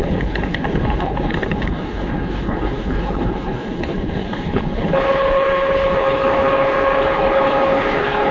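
Loud, rough road noise with sharp clicks from a moving vehicle. About four and a half seconds in, a vehicle horn sounds one long steady blast for about four and a half seconds, then cuts off suddenly.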